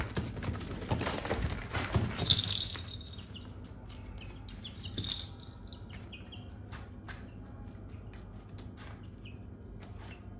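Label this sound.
chicken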